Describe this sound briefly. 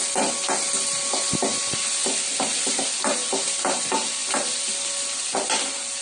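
Small onions and garlic cloves sizzling in sesame oil in a metal kadai.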